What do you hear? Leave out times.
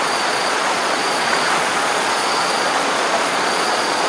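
Evening insect ambience.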